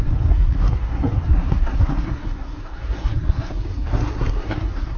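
Mountain bike riding downhill on a rocky dirt trail: wind rumbling on the microphone, with the tyres rolling over loose stones and the bike rattling in many small knocks.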